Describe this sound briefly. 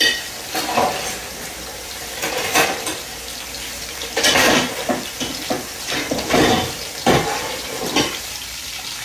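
Beef chuck roast searing in olive oil in a Dutch oven: a steady sizzle, with sharp clicks and knocks now and then.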